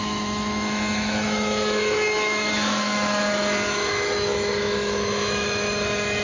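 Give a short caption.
Align T-Rex 600 radio-controlled helicopter in flight: a steady rotor and drivetrain drone with held tones. The sound swells and eases, and its colour sweeps as the helicopter flies back and forth, closer and farther away.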